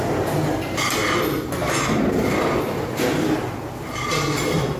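Metal utensils and kitchen scissors clattering against earthenware soup pots and bowls at a meal table, in uneven bursts.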